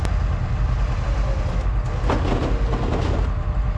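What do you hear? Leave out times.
Kawasaki KRX1000 UTV on Camso snow tracks running: a steady low rumble with a few scattered knocks.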